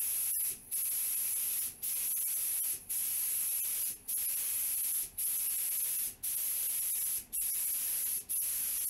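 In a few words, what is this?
spray gun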